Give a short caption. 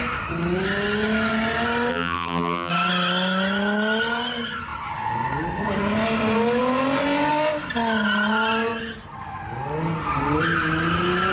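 Nissan 350Z's 3.5-litre V6 revving hard.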